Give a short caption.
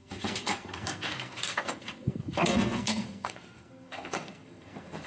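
Clicks and knocks of a hotel room door's lock and lever handle being worked.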